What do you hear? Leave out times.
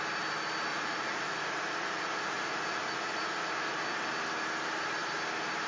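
Volvo Penta D13 inline-six marine diesel engines running under test, loud in the engine room.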